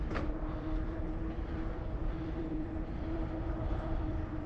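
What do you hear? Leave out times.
A vehicle running along a trail: a steady motor hum over a low rumble and hiss.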